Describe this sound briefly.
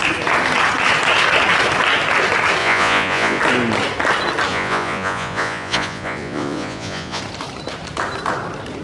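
A small audience applauding.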